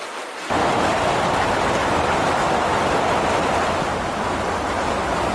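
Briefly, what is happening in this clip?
Outdoor wetland ambience.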